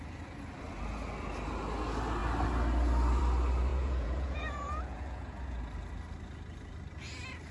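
Street cat meowing twice, short calls about four and a half seconds in and near the end, begging for more food. Under it a passing vehicle's low rumble swells and fades, loudest around the middle.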